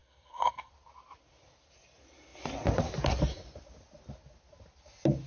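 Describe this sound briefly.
Handling noise inside a car.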